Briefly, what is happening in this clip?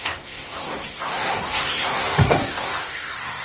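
Handheld shower head spraying water over a cat and into a bathtub: a steady hiss of running water.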